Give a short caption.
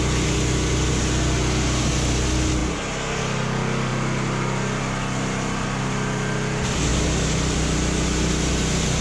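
Pressure washer running, its motor humming steadily under the hiss of the high-pressure jet striking the truck's metal fuel tank and steps.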